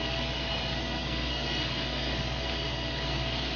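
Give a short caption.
A steady, unchanging hum with faint hiss and several constant tones, with no distinct events.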